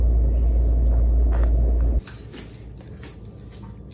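Steady low rumble inside a car, with a French bulldog puppy chewing and mouthing at a hand. About two seconds in it cuts to a quiet room with faint scattered clicks of the puppy's paws on a laminate floor.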